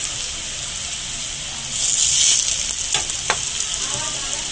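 Rice-flour-coated raw banana slices sizzling in a thin layer of oil on a flat tawa over a low flame. A steady sizzle, with two sharp pops of spitting oil a little past halfway.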